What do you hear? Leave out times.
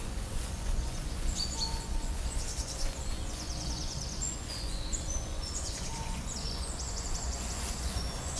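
Several songbirds singing and chirping in the trees, a mix of short high chirps and rapid trills. A faint steady low rumble runs underneath.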